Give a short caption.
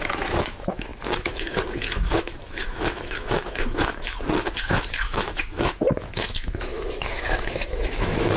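Close-up crunching and chewing of shaved ice coated in matcha and milk powder.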